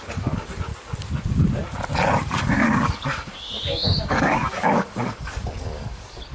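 Two Bouviers des Flandres play-fighting, growling in short irregular bursts.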